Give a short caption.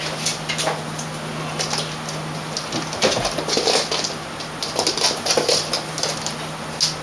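Persian kitten's paws scrabbling on a cork floor as it bats and chases a small ball.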